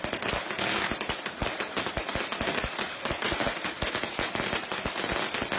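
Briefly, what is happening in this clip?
Fireworks and firecrackers going off in a dense, continuous stream of sharp pops and crackling bangs, with no pause.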